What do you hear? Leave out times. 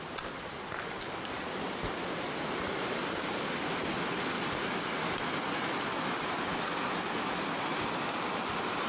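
Rushing mountain stream, a steady wash of water that grows gradually louder as it comes closer.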